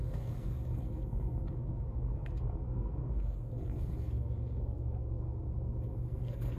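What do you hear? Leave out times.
Steady low rumble of a car heard from inside its cabin, with irregular rustling and scraping as sneakers and a cardboard shoebox are handled.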